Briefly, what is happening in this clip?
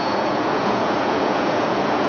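Large three-phase AC motor running steadily without load on the test panel: a loud, even hum and fan rush with a few steady tones.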